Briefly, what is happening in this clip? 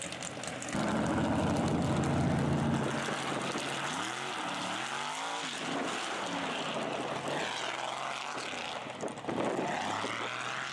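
Mega mud truck engine running hard at high, steady revs.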